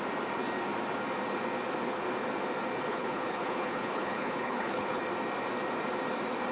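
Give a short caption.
Steady mechanical hum and rush from a Metra bilevel commuter train standing at the station platform, with a few faint whining tones held steady.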